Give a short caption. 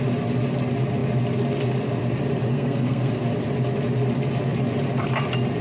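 A wooden spoon stirring chunks of meat in sauce in a stainless steel pot.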